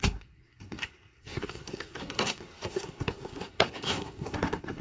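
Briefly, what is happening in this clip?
Foil-wrapped trading card packs being handled and stacked on a table.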